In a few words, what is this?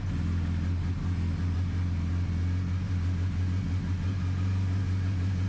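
motorcycle engine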